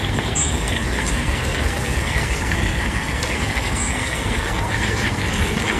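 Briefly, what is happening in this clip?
Steady trickle of water running into a garden pond.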